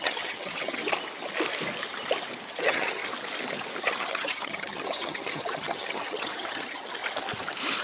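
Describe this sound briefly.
Small waves lapping against a concrete lakeshore embankment: a steady wash of water with irregular little splashes and slaps.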